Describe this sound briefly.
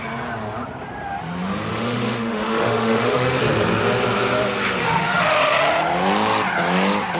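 Drift cars sliding around a track, their engines revving up and down over and over with tyres squealing and skidding.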